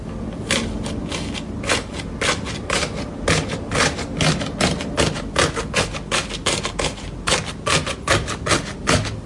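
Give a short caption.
Hands pressing and breaking the dried crust of a crunchy matcha iceberg slime: a dense crackling of many small clicks.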